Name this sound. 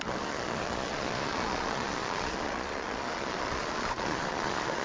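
wind and water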